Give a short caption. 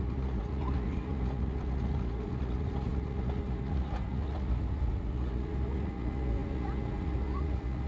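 Jet airliner engines heard across an airport.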